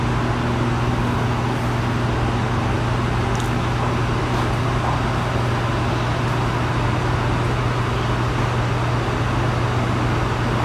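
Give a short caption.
A steady low hum over an even background hiss, unchanging throughout.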